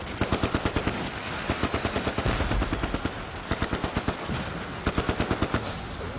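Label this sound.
machine gun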